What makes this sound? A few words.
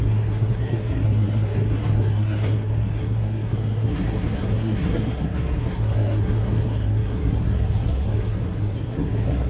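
engine and train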